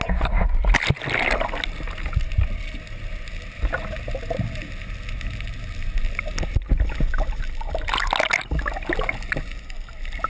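Water sloshing and gurgling against a GoPro in its waterproof housing as it is dipped under the surface, with a steady low rumble and bursts of splashing near the start and again about seven and a half seconds in.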